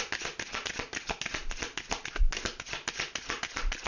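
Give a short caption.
A deck of tarot cards being shuffled by hand.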